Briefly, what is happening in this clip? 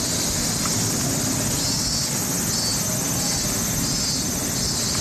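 Chorus of insects.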